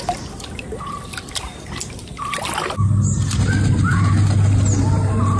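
Kayak paddle dipping, with water trickling off the blade. About two and a half seconds in, short bird chirps come in over a steady low hum.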